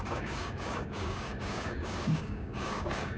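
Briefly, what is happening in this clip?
Damp craft sponge rubbed back and forth over a photo transfer on canvas, a faint steady scrubbing as it wets and lifts away the paper from the dried glue.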